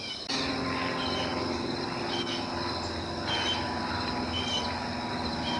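Steady high chirring of insects, joined about half a second in by a sudden, steady low mechanical hum, with a few short high chirps scattered over it.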